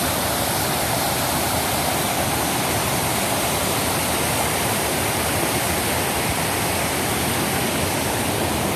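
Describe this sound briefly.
Water pouring over a low stone ledge in a cascade, a steady rushing noise.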